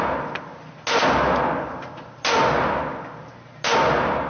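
Glock 26 Gen 4 9mm pistol fired three times at a slow, steady pace, about a second and a half apart. Each shot is a sharp crack followed by a long echoing decay in the concrete-block range. The clip opens on the fading echo of an earlier shot.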